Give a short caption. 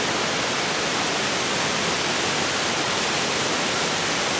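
Waterfall rushing.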